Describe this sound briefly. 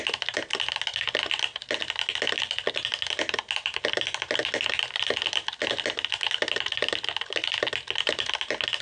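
Continuous typing on a Laneware LW-75 prototype custom mechanical keyboard with stock Gateron Oil King linear switches, NicePBT keycaps and an aluminium plate: a dense, unbroken stream of keystroke clacks.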